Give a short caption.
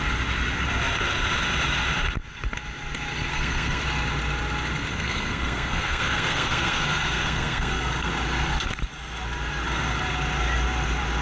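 Small go-kart engines running steadily at speed, heard close up from the driver's seat, with other karts running alongside.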